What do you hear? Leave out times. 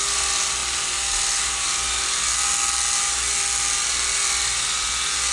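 Electric pet hair clippers buzzing steadily as they shave a cat's fur.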